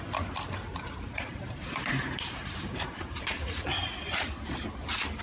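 Scattered light clicks, knocks and rubbing from a plastic plug, power strip and cables being handled, about a dozen irregular sharp ticks. Faint steady high-pitched tones come in near the end.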